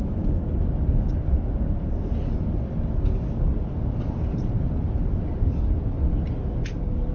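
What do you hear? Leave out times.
Steady low rumble of engine and airflow noise inside the cabin of an Airbus A350-900 airliner on approach, with a few faint ticks and rattles.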